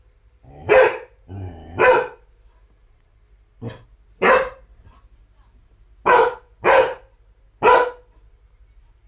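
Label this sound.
dog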